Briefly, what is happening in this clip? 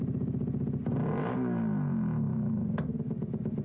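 Suzuki Raider 150 Fi's single-cylinder four-stroke engine revved on a dyno through an open aftermarket stainless exhaust. The revs fall away.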